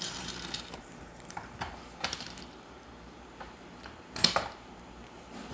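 A spoon stirring chunks of fish and vegetables in a pot: scattered clicks and scrapes of the spoon against the pot, with the loudest knock about four and a half seconds in.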